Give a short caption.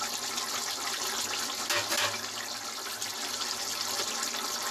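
Aloo matar curry bubbling steadily in a kadhai on a gas stove.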